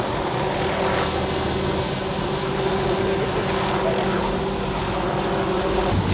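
Helicopter flying overhead: a steady, loud drone of rotor and engine that changes near the end.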